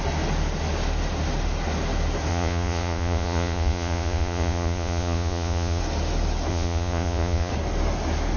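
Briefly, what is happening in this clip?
Malwa tokari thresher running while threshing: a loud, steady machine noise with a deep hum underneath.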